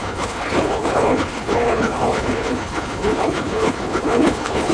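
Newborn puppies giving faint, thin squeaks and whimpers: a few short calls that bend in pitch, spread through with pauses between them.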